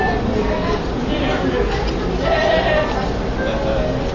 starbucks, armory square
starbucks, jazz, coffee